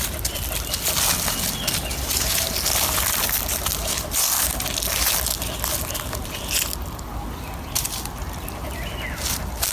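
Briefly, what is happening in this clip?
A small black-and-white dog panting with its tongue out, with scattered rustles and knocks of handling as it is petted.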